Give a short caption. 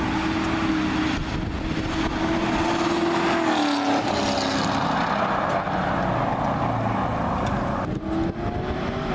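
Ford Crown Victoria's 4.6-litre V8 heard through its exhaust, rising in pitch and dropping back at shifts as the car accelerates along the street.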